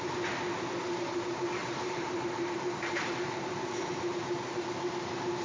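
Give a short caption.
Section forming mill with a hydraulic flying shear running: a loud, steady machine hum with a strong held tone, broken by a handful of sharp metallic clanks at irregular intervals as the shear carriage cuts and resets.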